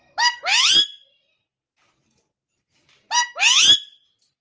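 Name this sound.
parakeet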